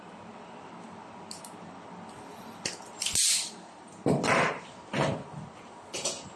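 Jumlee automatic wire stripper being squeezed on a wire and then set down on the table: a run of sharp clicks and clacks, the loudest about three and four seconds in.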